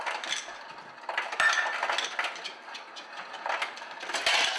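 Refrigerator door ice dispenser dispensing ice: a loud, continuous rattling clatter of ice cubes that starts suddenly.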